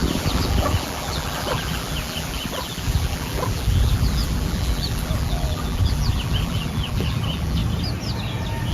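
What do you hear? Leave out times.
Chickens and small birds calling softly: many short, high chirps, with a few lower clucks, over a low rumble of wind on the microphone.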